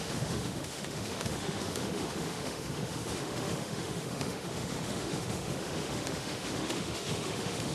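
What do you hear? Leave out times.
Reading 2102, a 4-8-4 steam locomotive, working with its train: a steady, dense rumbling roar of exhaust and running noise with no separate beats.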